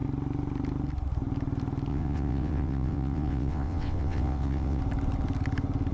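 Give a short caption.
Motorcycle engine running steadily while riding.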